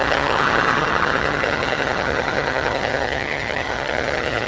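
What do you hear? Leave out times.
A DINA truck driving at road speed: steady engine and road noise with no change in pace.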